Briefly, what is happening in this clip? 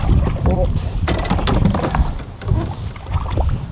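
A hooked fish splashing at the surface beside a fishing kayak as it is played and reeled in. Scattered sharp knocks and clicks come from the kayak and tackle, over a steady low rumble.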